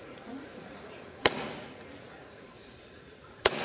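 Two sharp gavel raps about two seconds apart, each ringing briefly in the large chamber over the murmur of members talking: the presiding officer gavelling the House to order.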